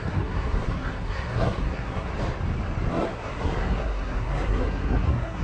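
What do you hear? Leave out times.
Tata Prima 5530 tractor-trailer truck driving along a rough dirt road: a steady low engine and road rumble with faint irregular rattles and clunks over it.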